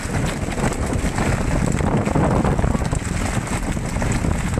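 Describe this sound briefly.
Fishing boat under way at sea: a steady low engine rumble and rushing, splashing water, with wind buffeting the microphone.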